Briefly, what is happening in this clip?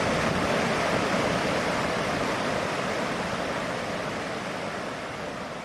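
Water rushing down a small waterfall over rocks on a stream.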